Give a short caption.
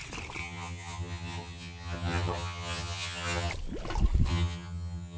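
Muddy water sloshing and splashing as people wade through a shallow flooded rice paddy.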